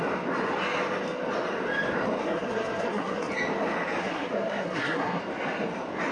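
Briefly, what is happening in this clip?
Cabin of a Shinetsu Line electric commuter train running at speed: a steady rumble with irregular clicks from the wheels over rail joints.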